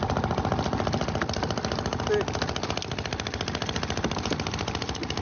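Boat engine running steadily with a rapid, even chugging beat.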